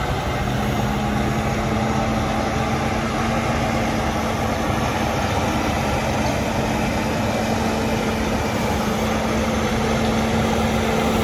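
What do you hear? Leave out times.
Semi truck's diesel engine running as the tractor-trailer rolls slowly past.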